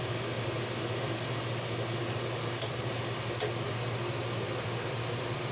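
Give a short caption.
CNC mill spindle, on a variable-frequency drive, running steadily with a low hum and a steady high whine while it drives an M5 roll-form tap in a tapping head into hole after hole.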